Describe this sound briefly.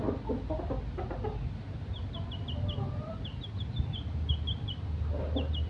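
Young chicken peeping: several runs of short, quick, high falling chirps, with lower clucking calls between them.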